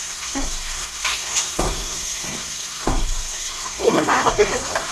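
Food sizzling steadily in a small frying pan over a high gas flame, with a few short knocks along the way.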